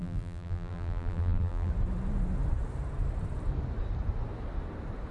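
Low, steady rumble of a distant jet airliner on the runway, mixed with wind buffeting the microphone.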